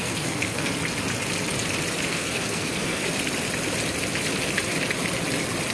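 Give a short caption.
Heavy rain falling steadily, with runoff streaming off the roof edge close by in a dense, even hiss.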